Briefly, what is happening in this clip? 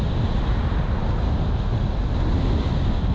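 Steady driving noise of a car on the road: a low tyre-and-road rumble mixed with wind noise, unchanging throughout.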